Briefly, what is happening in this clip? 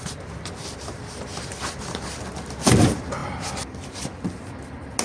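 Handling a large cardboard shipping box and cutting its plastic strapping.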